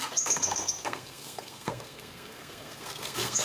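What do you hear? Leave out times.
A green bamboo pole being sawn through by hand with a blade, in several bouts of quick back-and-forth strokes with pauses between.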